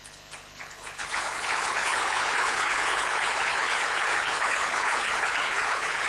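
Audience applauding: a few scattered claps about half a second in swell into steady applause, which tails off near the end.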